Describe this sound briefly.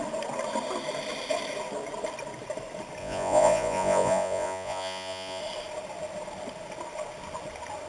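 Scuba diver breathing underwater through a regulator: exhaled bubbles gurgle past in surges a few times, with short hissing inhalations between them, over a steady hum.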